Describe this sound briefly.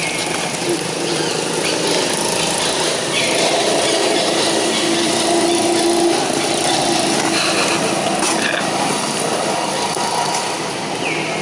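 Outdoor background noise.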